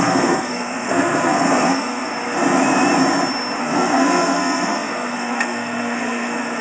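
Vacuum cleaner running, its hose nozzle drawn along a cat's back as it grooms the fur. The steady motor whine swells and dips a little as the nozzle moves.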